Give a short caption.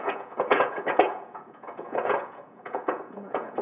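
Small plastic makeup pieces and rollers clattering and knocking as a hand rummages through a plastic toy makeup kit's drawer.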